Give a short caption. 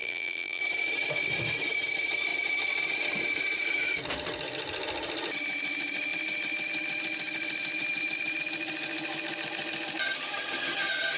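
Titan bandsaw switched on and running steadily, its blade cutting through a length of timber. A high whine comes and goes as the wood is fed into the blade, with a few light knocks.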